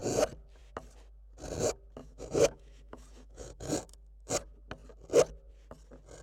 Landratsstraße, Laufen, Deutschland - Violin Builder Carving A Viola
At the violin builder's workshop with two contact mics glued under his working table. Audible: Carving tool, chipped wood, resonating screw clamps, drawing with a pencil.
Recorded with two AKG C411, one panned 100% to L, the other one to R. Attached to RME UC Interface, hooked up with Ableton Live.